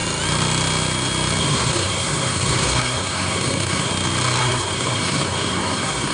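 Electric drill running steadily with a high whine, its twist bit boring a pilot hole through the wall of a copper pipe.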